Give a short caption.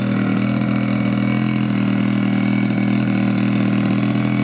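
Zenoah ZG62 62cc single-cylinder two-stroke petrol engine of a giant-scale RC Corsair model on a ground run.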